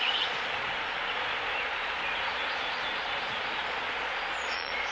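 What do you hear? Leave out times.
Small songbirds calling over a steady background hiss.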